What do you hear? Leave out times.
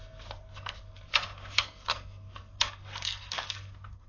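Plastic toy rifle being handled: a string of light clicks and knocks.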